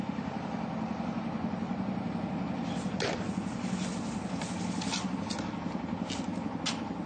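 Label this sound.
whisk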